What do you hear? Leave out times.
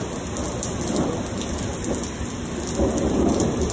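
Heavy rain falling steadily on pavement, with low thunder rumbling underneath and swelling a little a couple of times.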